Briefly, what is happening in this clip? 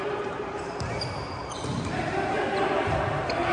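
Volleyball rally in a large, echoing gym: the ball is struck with sharp slaps.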